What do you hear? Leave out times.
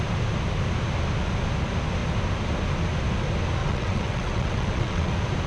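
Iguazu Falls waterfall: a loud, steady roar of falling water, heaviest in the low rumble.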